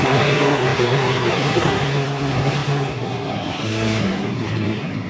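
The V8 engines of several IMCA Northern Sport Mod dirt-track race cars running together on the track, a steady engine drone that dips slightly about three and a half seconds in.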